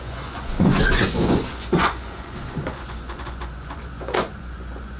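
Small objects being handled on a workbench: a few light knocks and rustles, bunched about a second in, with single sharper clicks at about two seconds and again near the end.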